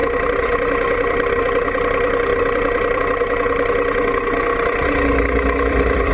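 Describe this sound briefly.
John Deere 2305 compact tractor's three-cylinder diesel engine running steadily, heard up close from the tractor itself.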